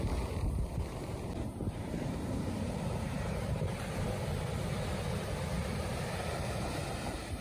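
Surf breaking and washing up a sandy beach, with wind buffeting the microphone as a steady low rumble.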